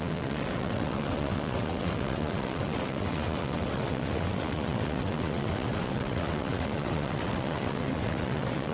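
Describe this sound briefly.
A rocky mountain stream cascading over boulders.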